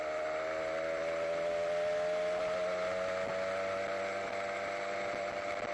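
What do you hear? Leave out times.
Honda NSR150's two-stroke single-cylinder engine running under way.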